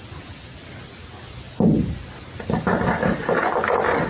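Reformed gym chalk balls being crushed by hand in loose chalk powder: a dull thump a little under two seconds in, then about a second and a half of crumbly, powdery crunching as the chalk breaks apart between the fingers. A steady high pulsing trill runs underneath throughout.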